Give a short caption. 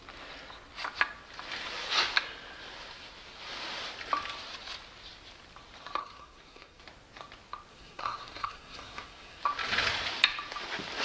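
Hand assembly at the front of a Mercedes M113 V8 block: timing-chain guides and other metal parts clink and click as they are handled and fitted, with several short bursts of rustling, scraping handling noise.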